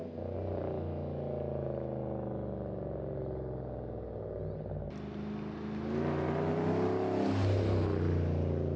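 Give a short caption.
Ram 1500's Hemi V8 exhaust revved several times, each rev rising and falling in pitch.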